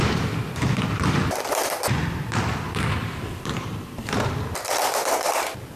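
Basketball bouncing on a hardwood gym floor: several separate thuds, then a quick run of sharper clicks about four and a half seconds in.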